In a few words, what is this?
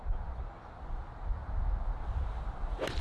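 golf club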